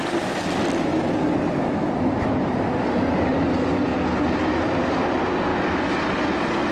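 Engines of a pack of dirt-track race trucks running at speed around the oval, a loud, steady, blended drone.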